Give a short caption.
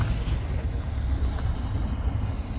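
Low rumble of a safari vehicle's engine running, swelling louder and softer several times.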